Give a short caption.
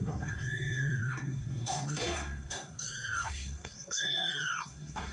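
Black kitten mewing over and over: about a dozen short, high-pitched cries that rise and fall.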